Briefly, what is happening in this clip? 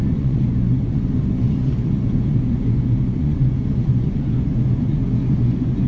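Cabin noise of an Airbus A330-300 climbing after takeoff, heard from a window seat over the wing: a steady low rumble of engines and airflow.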